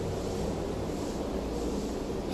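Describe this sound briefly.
Subway train pulling in along the platform and slowing to a stop. A steady low hum runs throughout.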